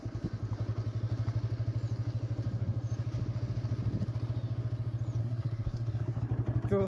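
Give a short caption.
A TVS Apache motorcycle's single-cylinder engine running steadily as the bike is ridden along a rough village track, heard from the bike itself.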